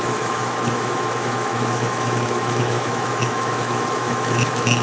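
Sugar syrup at a rapid boil in a saucepan, being cooked toward the 300-degree hard-crack stage: a steady bubbling hiss with a steady low hum underneath.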